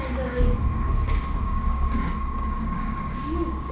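A steady low rumble with a held high tone, with faint voices under it.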